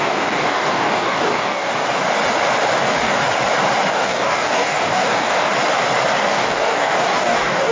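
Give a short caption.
Shallow rocky creek running.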